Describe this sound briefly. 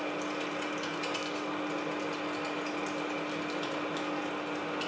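Electric meat grinder running steadily, its motor humming at one even pitch while the auger forces meat through the grinding plate, with faint scattered crackles.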